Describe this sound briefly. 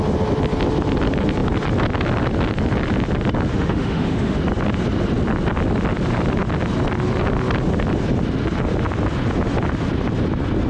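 Kawasaki Ninja ZX-10R's inline-four engine running at road speed under heavy wind buffeting on the microphone.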